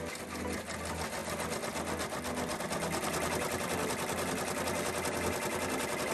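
Multi-needle embroidery machine stitching, a rapid, even clatter of needle strokes over the hum of its drive.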